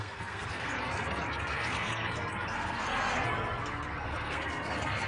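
Cars overtaking a bicycle on a country road: a rush of tyre and engine noise that builds and swells as each car goes by. It is loudest about two and a half seconds in, then swells again near the end as the next car comes up.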